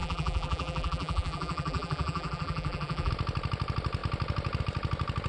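An engine idling steadily with an even, fast thudding beat, about ten beats a second.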